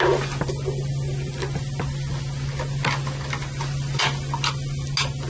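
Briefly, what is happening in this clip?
Irregular sharp clicks and taps of a screwdriver driving screws to fasten the front cover onto a circuit breaker.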